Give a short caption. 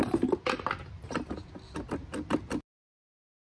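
Steel gears and shafts of a Peugeot BA10 five-speed manual transmission clunking and clinking against the case as the gear cluster is worked loose by hand.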